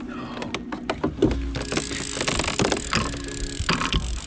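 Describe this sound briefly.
Fishing gear handled on a plastic kayak: a spinning reel being wound while the rod and the angler's feet knock against the hull. There are a string of sharp knocks and clicks.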